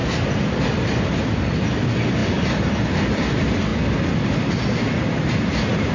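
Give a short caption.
A freight train of tank wagons rolling past: a steady rumble of wheels on rail with clickety-clack over the joints.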